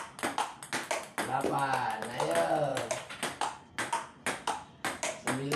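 Table tennis ball clicking off paddles and the table in a quick, steady rally, about three hits a second. A man's voice calls out in the middle.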